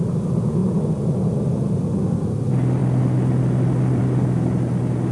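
Airliner in flight: a steady engine rumble. About two and a half seconds in it changes to an even, steadier hum with a low drone.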